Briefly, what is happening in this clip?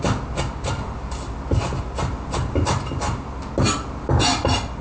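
Cleaver chopping and scraping a pile of scallions, ginger and garlic on a wooden cutting board: a run of light, irregular knocks.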